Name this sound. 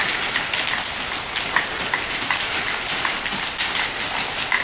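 horse hooves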